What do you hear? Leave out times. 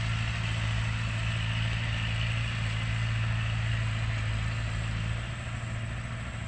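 A motor running steadily with a low hum, under a thin, constant high-pitched hiss.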